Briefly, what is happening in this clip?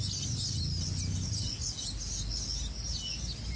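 Long-tailed shrike nestlings begging: a continuous fast, high chittering.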